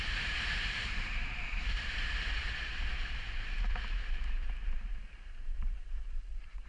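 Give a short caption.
Mountain bike descending a rough dirt trail at speed: wind buffets the microphone with a constant low rumble, tyres hiss over the ground, and frequent knocks and rattles come from the bike hitting bumps.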